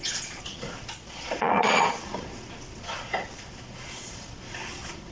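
Hands mixing flour and water in a glazed clay dish, with faint rustling and scraping. About one and a half seconds in comes one loud, short clatter of crockery, like a cup knocking down on a hard surface.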